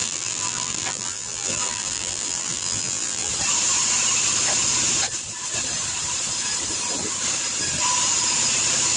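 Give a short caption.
Sawmill band saw running and cutting lengthwise through timber into boards.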